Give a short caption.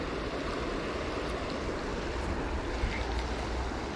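Steady wind blowing over the microphone, a continuous low rumble with hiss on top.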